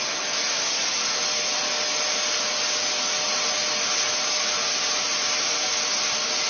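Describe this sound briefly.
Bissell SpotClean Turbo portable carpet cleaner running steadily with its suction hand tool rubbing back and forth over the carpet to lift a spill.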